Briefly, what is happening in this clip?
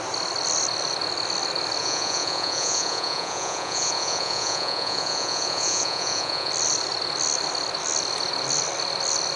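Night chorus of frogs and insects: a continuous high trill with quick pulsing calls above it and fainter repeating calls lower down, steady throughout.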